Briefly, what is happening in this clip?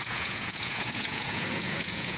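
Heavy rain falling steadily on a flooded street and pavement, an even hiss.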